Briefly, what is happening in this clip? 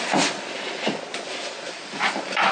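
Books being moved about and pushed into place on a crowded bookshelf: a string of scrapes, rustles and knocks of books against each other and the shelf.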